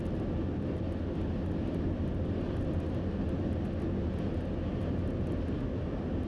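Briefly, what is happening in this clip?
Steady road and engine noise heard inside a car's cabin while driving on a highway: an even, low rumble of tyres and engine that holds level throughout.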